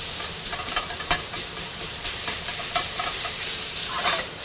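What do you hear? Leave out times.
Ground meat sizzling in a hot carbon steel wok, with a utensil repeatedly scraping and clicking against the pan as the meat is broken up and stirred.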